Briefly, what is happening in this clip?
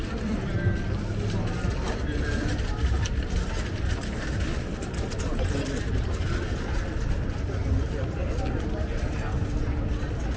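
Outdoor street ambience: indistinct voices of passersby over a steady low rumble.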